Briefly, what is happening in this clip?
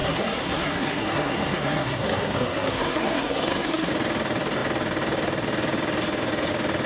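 A large fire-truck diesel engine running steadily at high revs, as when it drives its water pump, with a rapid rattle in it.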